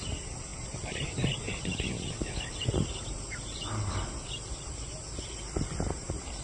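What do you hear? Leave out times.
Insects droning steadily in a high, even pitch, with scattered soft thumps and rustles.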